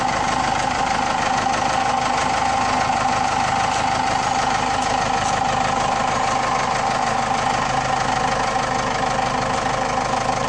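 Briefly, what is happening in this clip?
4BT Cummins four-cylinder turbodiesel in a 1948 Chevy pickup idling steadily through twin exhaust stacks.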